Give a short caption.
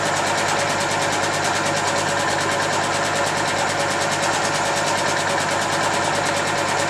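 Film projector running: a steady mechanical whir with a fast, even clatter from the film advance, unchanging throughout.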